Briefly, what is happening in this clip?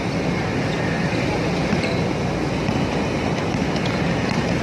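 Basketball dribbled on an outdoor concrete court.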